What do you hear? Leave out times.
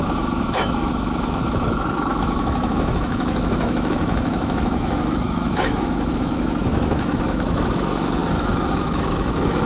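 The MDL Power Up log splitter's small single-cylinder engine running steadily, with a few short sharp knocks as logs are worked on the splitter.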